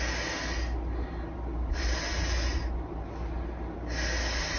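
A woman breathing slowly and deeply in paced exercise breathing, timed to lifting and lowering her hips: three long breaths, each about a second, roughly two seconds apart.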